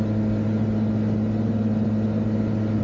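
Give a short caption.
Snowmobile engine running steadily under way on the trail.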